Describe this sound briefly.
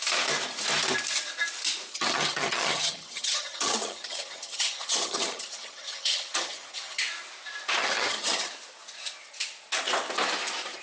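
Irregular clicks, taps and clatter of hand candy-making: strands of pulled white candy handled and snipped with scissors over a steel tray.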